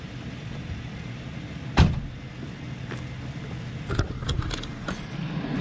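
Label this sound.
car engine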